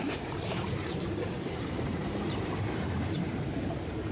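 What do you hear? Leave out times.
Wind buffeting the microphone over the wash of calm sea water against a rocky shore.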